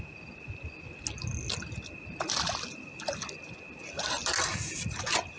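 Scattered clicks and scrapes from a float rod and spinning reel as a fish is played on the line, over a low wash of sea against the rocks and a steady high insect trill. The sharpest clicks come about two and a half and four and a half seconds in.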